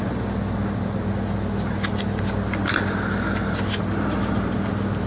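Small crinkles and clicks of sticker paper being handled as its stubborn backing is picked and peeled off, with one sharper click just before three seconds in, over a faint steady low hum.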